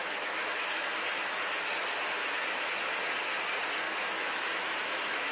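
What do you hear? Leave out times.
V-KOF wire stripping machine, its 3 kW electric motor driving the cutting blade and rollers, running steadily with a loud, even mechanical noise while thin scrap wire is fed through it.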